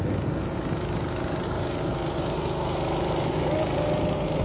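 Small boat engine running steadily under way, a constant low mechanical drone.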